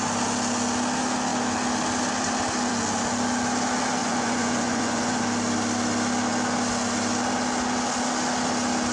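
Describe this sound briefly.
Komatsu tracked excavator's diesel engine running steadily under working load as it digs, with a steady droning hum.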